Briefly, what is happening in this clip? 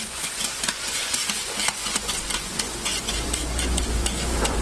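Egg patty with shredded carrot and cabbage sizzling in oil on a flat steel griddle, while metal spatulas scrape and tap on the griddle as it is cut into pieces.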